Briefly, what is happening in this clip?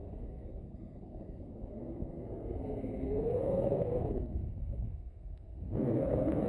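Wind buffeting an action camera's microphone in flight under a tandem paraglider.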